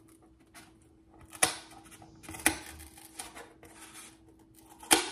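Scissors snipping through cardboard: a few separate sharp snips, the loudest near the end, over a faint steady hum.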